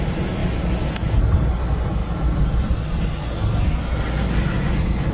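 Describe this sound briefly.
Steady low rumble of a moving coach bus, its engine and road noise heard from inside the cabin.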